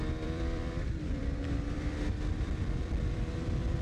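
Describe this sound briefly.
KTM 390 Duke's single-cylinder engine pulling hard under full throttle, its note rising steadily as the bike gains speed.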